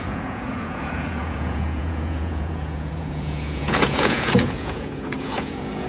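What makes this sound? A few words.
paper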